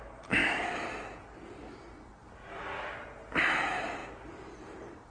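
A man breathing hard in time with cable reps: two sharp exhales about three seconds apart, each trailing off over about a second, with quieter inhales between.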